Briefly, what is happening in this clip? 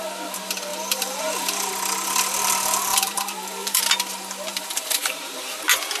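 Scattered small metal clicks and taps of parts being handled and fitted onto a motorcycle frame.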